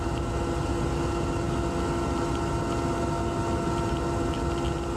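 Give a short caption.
Steady engine drone of an aircraft heard from inside the cabin, an even rumble with a few steady tones held throughout.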